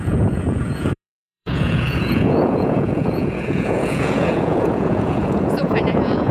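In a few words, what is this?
vehicle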